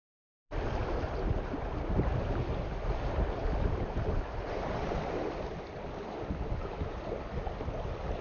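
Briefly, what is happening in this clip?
Shallow river rapids rushing over stones around a small boat, with wind rumbling on the microphone.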